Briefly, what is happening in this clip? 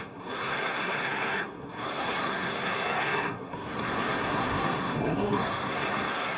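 A wood-turning chisel cutting into a spindle spinning on a lathe, making a continuous rasping scrape over steady whining tones.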